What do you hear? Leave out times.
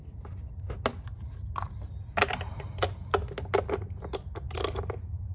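Irregular light clicks and rattles of hands working on the ignition: plastic coil-pack connectors being unclipped and a socket extension being fitted onto a spark plug.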